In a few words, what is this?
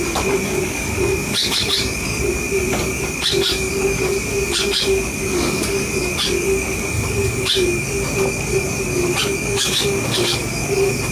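bulbul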